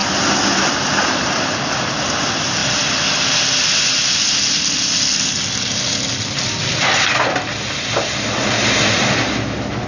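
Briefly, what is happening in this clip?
SANY crawler excavator's diesel engine and hydraulics running steadily as it works loose railway ballast stone.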